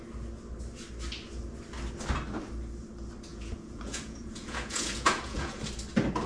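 Scattered light clicks and knocks of kitchen handling: a spoon scraping honey from a plastic measuring cup into a glass bowl, and a refrigerator door opened with things moved about inside it. The sharpest knocks come about halfway through and just before the end.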